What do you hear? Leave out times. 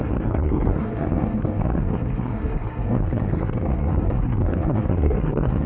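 Motorcycle on the move: wind rushing over the microphone with the engine running underneath.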